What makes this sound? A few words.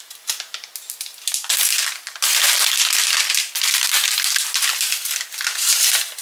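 plastic bag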